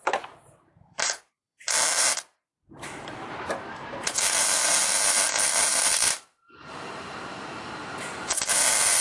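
Electric arc welder crackling in three short bursts, the middle one about two seconds long, as a steel flat bar is tack-welded to a car body. A quieter hiss runs between the bursts, and the sound cuts off abruptly several times.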